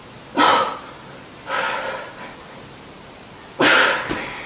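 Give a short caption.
A woman breathing hard under the strain of holding a low plank: four forceful exhalations.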